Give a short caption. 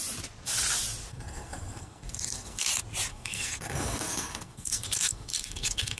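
Paper-craft sounds of journal decorating: scissors cutting paper, with tearing, rustling and scattered sharp taps coming in irregular bursts.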